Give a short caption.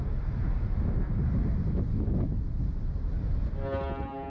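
Wind rushing over the microphone on a ferry's open deck, over the ship's churning wake.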